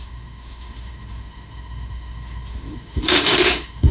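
A rosary's beads clicking as it is handled: a few light clicks just after the start, then a louder jangling clatter lasting about half a second near the end as it is set down.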